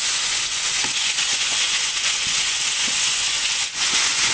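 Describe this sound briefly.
Onion and spice masala frying in hot oil in a pan, sizzling steadily while it is stirred.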